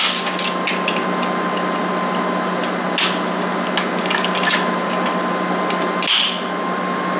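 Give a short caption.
Plastic parts of a Power Rangers High Octane Megazord toy clicking and rattling as they are handled and their pegs pushed into holes.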